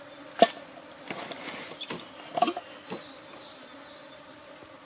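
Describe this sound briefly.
Insects droning in the forest: a steady, high-pitched buzz that wavers slowly up and down in pitch.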